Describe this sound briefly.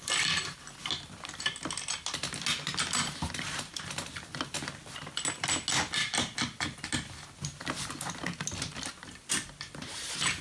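Deck board with two clam cleats being handled and fitted onto a folding kayak's deck: irregular small clicks, taps and rattles of hard hardware, some in quick runs.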